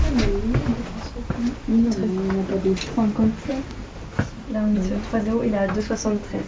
Chartres, France - Creative arts store
A small walk into a creative arts store. This is located in a very old traditional house.